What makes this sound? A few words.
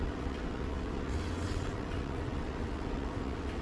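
machine hum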